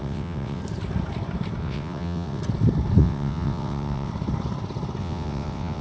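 Small engine of a walk-behind rice transplanter running steadily while planting rice seedlings in a flooded paddy; a low, uneven drone.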